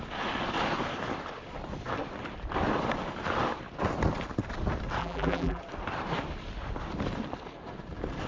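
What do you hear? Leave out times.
Wind rushing over a skier's action-camera microphone, mixed with the hiss and scrape of skis turning on chopped-up snow, swelling and easing with each turn.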